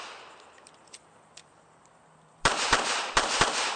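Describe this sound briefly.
Competition pistol, an Open-division race gun, fired rapidly in quick pairs, each shot with a short echo off the range.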